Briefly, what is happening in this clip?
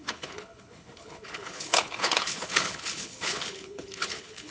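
A kitten scratching and digging in pellet cat litter in a plastic litter box.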